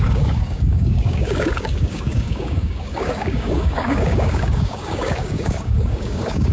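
Wind buffeting the microphone in uneven gusts, with small waves lapping in shallow water.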